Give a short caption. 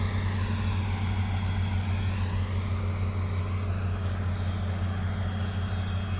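Torum 780 combine harvester running at work, a steady low diesel drone.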